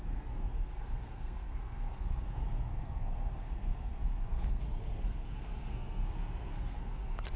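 Steady road and wind noise inside the cabin of a Mahindra Scorpio-N cruising at highway speed: a dense low rumble with a thinner hiss above it. The occupants take it for tyre noise and wind noise around the not-very-aerodynamic body, sounding as if a window were left open. Two faint ticks come through, one near the middle and one near the end.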